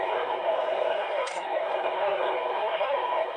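Two-way radio receiver hissing steadily through its speaker: static on an open channel with no clear voice coming through. A sharp click about one and a half seconds in.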